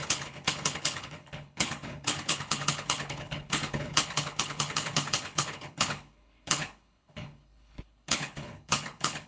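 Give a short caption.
Sperry Remington 10/50 portable typewriter being typed on: fast runs of key strikes clacking, broken by short pauses between runs.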